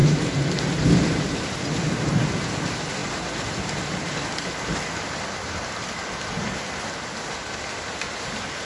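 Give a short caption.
Thunder rumbling over steady rain.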